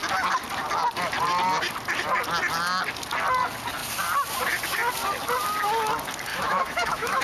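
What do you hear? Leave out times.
A flock of Canada geese and mallards calling non-stop, a dense chorus of overlapping honks, as the birds crowd in to be hand-fed corn.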